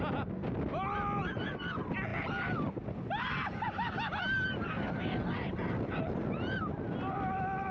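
Roller coaster ride heard from the seat: loud wind rushing over the microphone as the train runs at speed through a loop, with riders yelling and screaming over it, ending in one long held cry.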